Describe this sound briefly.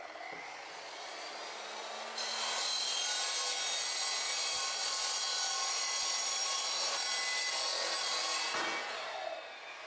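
Evolution mitre saw cutting steel square tubing.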